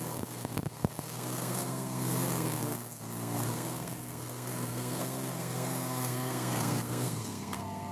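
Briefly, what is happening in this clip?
Two-stroke brush cutter with a nylon-line trimmer head running at cutting speed as the line cuts through grass. The engine note is steady, dipping and picking up again a few times.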